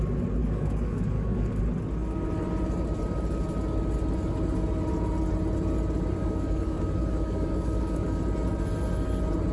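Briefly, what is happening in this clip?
Massey Ferguson 860 combine's engine running steadily, heard from inside the cab.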